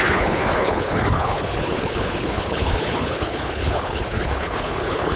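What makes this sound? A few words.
wind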